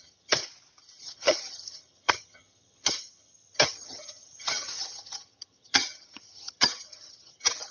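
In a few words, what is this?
chopping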